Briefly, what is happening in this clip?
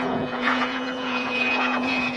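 Handheld electric air blower running at a steady pitch, its motor hum over a rush of air, as it blows water out of a washed steel PC case chassis to dry it.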